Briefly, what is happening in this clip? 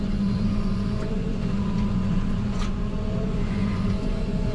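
JCB 48Z-1 mini excavator's diesel engine running steadily under load, heard from inside the cab, with a whine that wavers in pitch and comes and goes as the hydraulics are worked. A few short knocks now and then.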